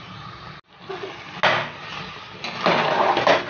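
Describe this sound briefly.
A spoon scraping and knocking against the metal pressure cooker as grated jaggery is stirred into cooked rice, with several sharp clinks.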